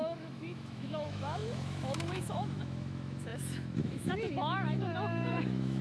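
Road traffic: a motor vehicle engine runs steadily, then climbs in pitch near the end as it accelerates, with voices talking over it.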